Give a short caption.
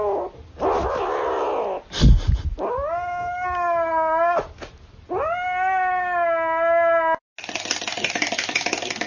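Grey kitten giving three long, drawn-out meows, the first sliding down in pitch, with a sharp knock between the first two.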